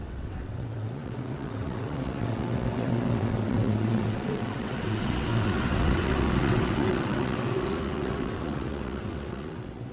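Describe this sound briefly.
A vehicle passing by.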